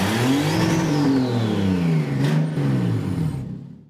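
Car engine revving up and back down twice, fading out near the end, with a brief sharp burst about two and a half seconds in.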